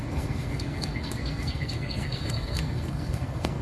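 Three-pronged hand cultivator scratching and clicking through loose garden soil over a steady low outdoor rumble. From about half a second in to about three seconds, a run of short high chirps sounds, about five a second.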